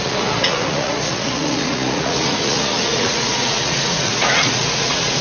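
Steady hissing workshop background noise, with a light click just after the start and a short tap about four and a half seconds in as parts and tools are handled on the bench.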